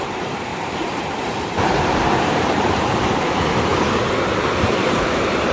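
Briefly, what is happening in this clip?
Fast-flowing river rushing.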